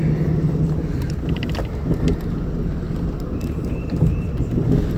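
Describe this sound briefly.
The 1989 Hurricane deck boat's engine idling steadily with an even low hum.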